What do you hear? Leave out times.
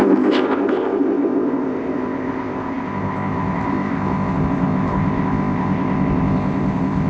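R77E electric locomotives of a subway work train pulling away through the tunnel.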